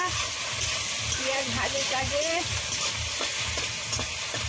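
Sliced onions sizzling in hot oil in an aluminium kadhai, stirred with a metal spatula that scrapes and taps against the pan at irregular moments.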